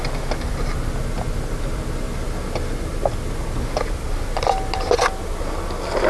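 Steady low background rumble with a few faint clicks and knocks scattered through it.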